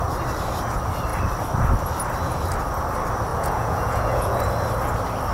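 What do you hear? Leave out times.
Walking footsteps of sneakers on an asphalt path, light repeated steps over a steady rushing noise.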